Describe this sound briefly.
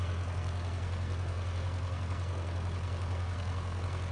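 Small antique tractor's engine running steadily as the tractor drives along, a constant low note with an even, fast pulse.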